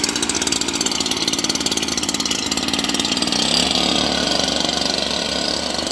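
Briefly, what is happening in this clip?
STIHL backpack mist blower's two-stroke engine running steadily while spraying.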